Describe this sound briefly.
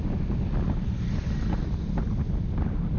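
Wind rushing over a GoPro Hero 5 Black's microphone on a moving motorbike, a steady loud low rumble.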